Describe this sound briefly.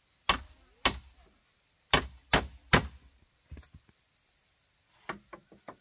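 Hammer striking nails into the wooden poles of a coop wall.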